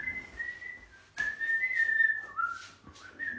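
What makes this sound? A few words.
whistling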